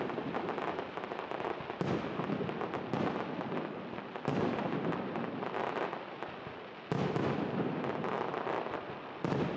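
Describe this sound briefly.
A fireworks display of aerial shells bursting.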